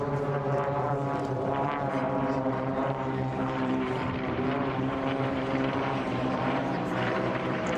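Piston engines of a formation of aerobatic propeller planes flying overhead, a steady drone whose pitch shifts slightly as they pass.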